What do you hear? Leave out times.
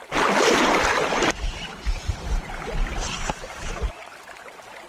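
Creek water running as an even rush.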